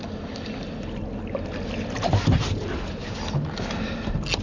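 Steady low hum from a boat's engine, with water and wind noise around it. A louder knock or splash about halfway through.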